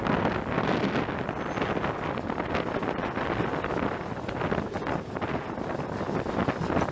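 Wind buffeting a microphone held out of a moving passenger train's window, over the running noise of the train on the track, with irregular brief knocks.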